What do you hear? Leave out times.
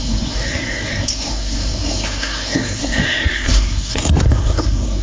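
Shallow bathwater dripping and splashing softly as a cat plays in it.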